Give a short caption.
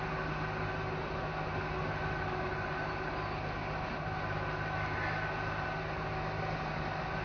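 Outboard motor of a MacGregor 26-X sailboat running steadily while the boat motors along, an even, unchanging engine hum.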